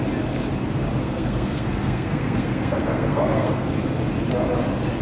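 Steady low mechanical hum of split air-conditioner outdoor units running, with faint voices in the background partway through.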